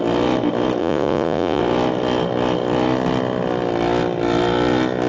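Small dirt bike engine running at steady revs while riding, with wind rush over the microphone.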